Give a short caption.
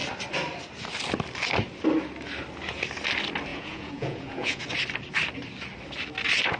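Paper rustling and notebook pages being flipped and handled on a tabletop, with scattered short scrapes and taps.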